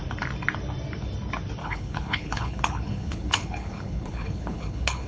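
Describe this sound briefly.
Metal spoon clicking and scraping against a ceramic bowl as sticky honey-coated walnuts are scraped out onto a plate: scattered light clicks.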